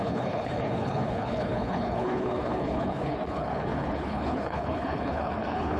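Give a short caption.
NJ Transit PL42AC diesel-electric locomotive pushing its train away from the platform.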